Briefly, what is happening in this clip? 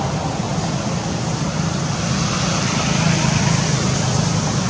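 Steady low rumble with a hiss over it, even throughout, with no distinct knocks or calls.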